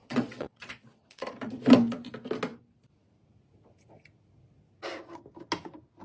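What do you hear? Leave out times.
A string of short household cleaning sounds, cut together with abrupt breaks.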